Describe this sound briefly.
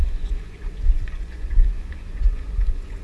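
Wind buffeting the microphone in gusts over a steady machine hum from the fishing boat, with a few light clicks.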